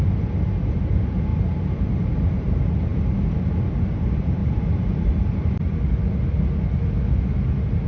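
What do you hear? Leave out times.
Steady low rumble inside the cabin of a Boeing 777-300ER airliner, the noise of the aircraft's engines and airflow heard from the seat.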